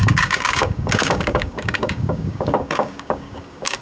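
Handling noise from a Ruger Ranch Rifle and its sling: a quick run of clicks and rattles in the first second or so, then scattered lighter clicks, with one sharper click near the end.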